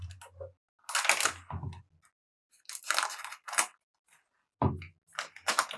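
A trading-card booster pack wrapper being torn open and crinkled, in three short bursts of crackling.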